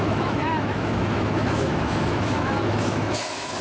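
Busy city street ambience: traffic on wet pavement with the voices of passers-by, and a brief hiss about three seconds in.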